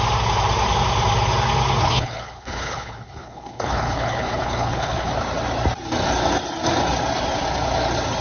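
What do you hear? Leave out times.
Heavy truck engine running steadily at a constant speed.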